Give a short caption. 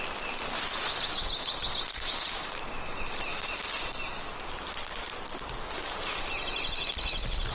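Footsteps of two people walking through forest undergrowth and leaf litter, with brush rustling against clothing and gear. Two heavy low thumps come later on.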